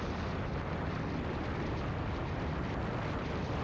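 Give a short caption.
John Deere 8430 tractor's six-cylinder diesel engine running steadily as the tractor drives along a road at speed.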